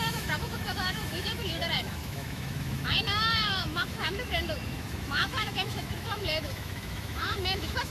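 A woman speaking in Telugu, over a steady low background rumble.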